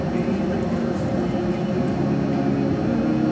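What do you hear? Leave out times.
Indistinct murmur of voices with a steady hum beneath it, in a large indoor arena.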